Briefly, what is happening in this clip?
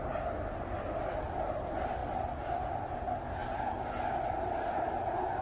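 Underground train running, heard from inside the carriage: a loud, steady rumble and roar of wheels on rails that holds level throughout.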